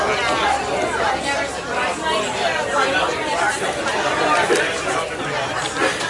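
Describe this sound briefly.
Chatter of a seated audience: several people talking at once, no single voice standing out.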